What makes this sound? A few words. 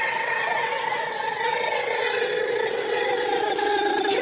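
child voice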